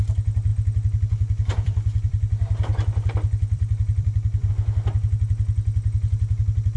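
A small engine idling steadily with a fast, even pulse. Over it come a few dull thuds as old tires are dropped into a cart.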